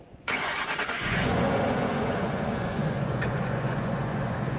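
2006 Ford F-250 Super Duty pickup's engine starting. A sudden start of sound about half a second in builds for roughly a second as the engine catches, then settles into a steady idle.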